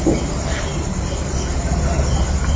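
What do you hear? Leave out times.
Low steady background hum with a few faint soft ticks.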